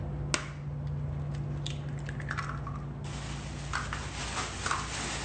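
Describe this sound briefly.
Eggs being cracked against the rim of a mixing bowl.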